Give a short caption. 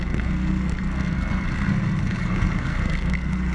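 BMW R1200GS motorcycle's flat-twin boxer engine running at a steady cruise, its drone shifting in pitch a few times as the revs change.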